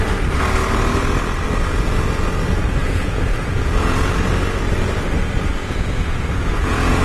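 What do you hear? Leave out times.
KTM 390 Adventure's single-cylinder engine under way, its note rising and falling repeatedly with the throttle, over a steady rumble of wind and road noise.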